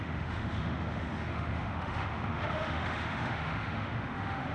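Steady ambient noise of a near-empty hockey arena during practice: a constant low hum with faint distant voices.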